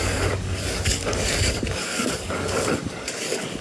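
Soft footsteps swishing through dry grass, faint, about two steps a second, with light rustling.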